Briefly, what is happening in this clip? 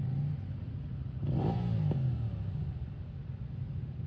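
Off-road motorcycle engines running.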